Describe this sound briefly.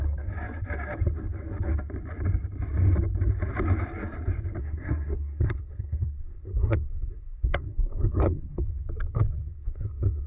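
Underwater rumble from water moving around a submerged camera, with many sharp clicks and knocks.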